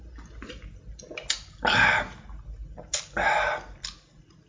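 A person drinking energy drink from a can: a few sharp mouth smacks or clicks and two short breathy sounds, about two and three and a half seconds in.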